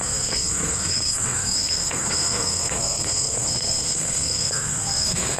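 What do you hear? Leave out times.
Crickets chirping.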